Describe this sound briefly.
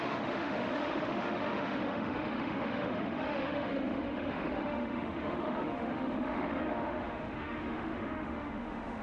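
Airbus A330-300's Rolls-Royce Trent 700 jet engines at climb power just after takeoff: a loud roar with whining tones that fall in pitch as it passes.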